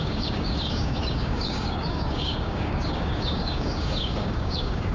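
Small birds chirping repeatedly, short high chirps a few times a second, over a steady low background rumble.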